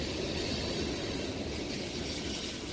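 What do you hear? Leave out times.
Freight train cars (boxcars, covered hoppers and tank cars of a manifest train) rolling past on steel rails, with continuous wheel-and-rail rumble and a high squeal from the wheels.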